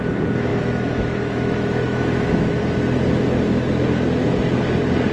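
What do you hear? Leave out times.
Vespa scooter's engine running steadily while riding, with road and wind noise.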